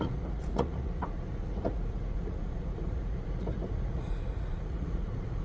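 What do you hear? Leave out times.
Scattered sharp metal clinks and taps as the loosened serpentine belt tensioner and its bolt are worked free by hand among the engine-bay parts, in two bunches with a lull between, over a steady low hum.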